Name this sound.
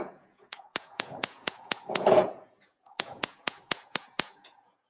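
gas stove igniter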